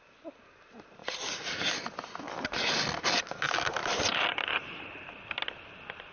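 Close rustling and scraping with scattered sharp clicks for about three and a half seconds, loudest in the middle: handling noise against the microphone as a hand moves in beside the camera. A few single clicks follow near the end.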